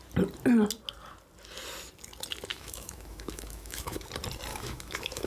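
Eating sounds close to the microphone: small clicks of chewing and biting pastry, with a light crinkling of a plastic wrapper. A brief vocal sound comes just under half a second in, and a sharp click right at the end.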